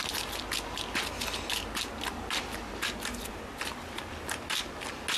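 Plastic keyboard keys clicking as a sticky cleaning gel is pressed down onto them and pulled off again: irregular sharp clicks, about two a second.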